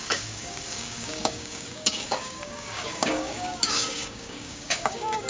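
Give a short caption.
Chopped leafy greens frying in a steel wok over a wood fire: a steady sizzle.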